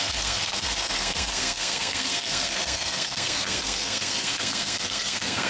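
Chopped onion frying in hot oil in a pan: a steady sizzle with small crackles, just after the onion has gone in.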